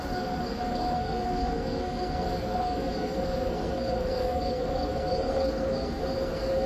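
Outdoor storm warning siren sounding in the distance, a steady wail of several tones held at one pitch. Night insects chirp faintly and evenly alongside, about three times a second.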